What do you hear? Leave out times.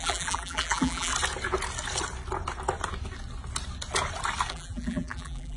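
Soapy water sloshing and splashing in a ceramic washbasin as hands scrub a baby monkey.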